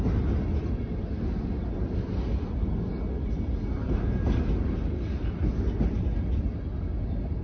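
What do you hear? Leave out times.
Freight cars of a local trash train rolling past at close range: a steady low rumble with irregular wheel clicks over the rail joints and a faint high wheel squeal now and then.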